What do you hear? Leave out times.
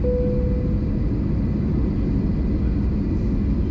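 Airbus A320 cabin noise on approach.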